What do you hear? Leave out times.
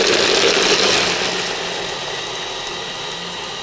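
Electric stick blender with its chopper bowl grinding hazelnuts with a little oil into a paste.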